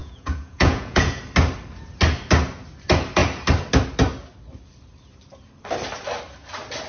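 Lemongrass stalks being smashed: about a dozen hard blows, roughly three a second, then after a short pause a few lighter, uneven knocks and rustles.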